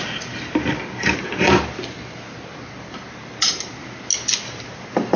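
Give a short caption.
Wooden chopsticks stirring miso soup in a wooden bowl: soft, scattered taps and clicks against the bowl.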